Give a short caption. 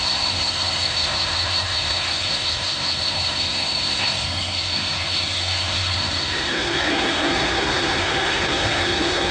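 Belt grinder running with a steady hum and high whine while a Damascus steel knife blade is ground against the abrasive belt.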